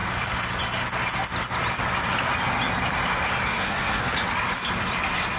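Steady low hum over an even background hiss, with a few faint, brief high chirps about a second in.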